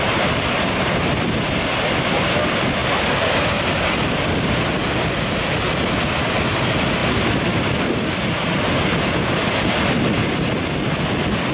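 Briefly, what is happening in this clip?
Goðafoss, a wide horseshoe-shaped waterfall, giving a steady rush of falling water.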